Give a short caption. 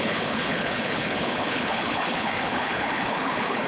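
Slow-moving loaded coal train's steel hopper cars rolling past.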